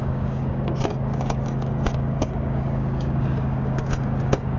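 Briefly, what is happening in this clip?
A steady, low mechanical hum holding one pitch throughout, with a few sharp clicks along the way.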